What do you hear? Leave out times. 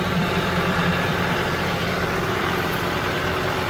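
John Deere diesel tractor engine running steadily.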